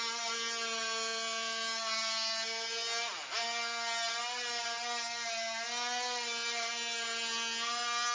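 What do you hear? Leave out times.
Handheld oscillating multi-tool running steadily with a buzzing whine, its blade cutting a groove through glued-down hardwood flooring. The pitch wavers slightly as the blade loads and frees.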